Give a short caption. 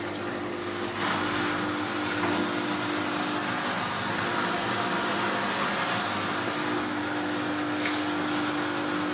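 Front-loading washing machine tumbling a load of wet laundry in its drum, with a steady motor hum and water sloshing, in the cool-down after the main wash.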